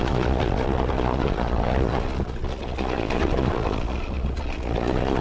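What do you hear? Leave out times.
Propain Ekano electric enduro mountain bike descending a trail: steady wind buffeting on the camera microphone mixed with tyre noise and rattling from the bike over rough ground.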